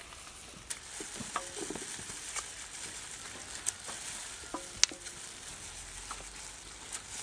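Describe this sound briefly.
Dry nuts (almonds, cashews and pistachios) being handled and dropped onto a metal tray, making scattered light clicks and rattles.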